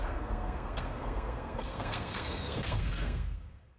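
Trolleybus running noise heard from inside: a steady low rumble, a sharp click about a second in, then a louder rush of air with rattling from about two seconds in, fitting the air-driven doors or brakes at a stop. The sound fades out near the end.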